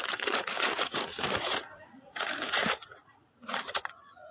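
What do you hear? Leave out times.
Paper medicine packets being torn open and crinkled by hand, including a sachet of medicine powder for mixing into a solution.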